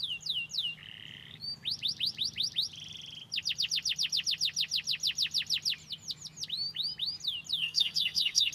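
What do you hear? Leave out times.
Domestic canary singing: a few scattered notes after a short pause.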